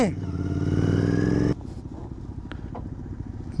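Royal Enfield Continental GT 650's 648 cc parallel-twin engine pulling under throttle, rising in level for about a second and a half, then dropping suddenly to a lower, steady running sound.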